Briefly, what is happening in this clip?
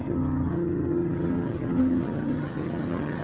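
Motocross bike engine revving and easing off over and over.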